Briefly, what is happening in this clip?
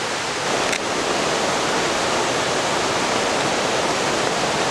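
Steady rush of a valley waterfall and its stream.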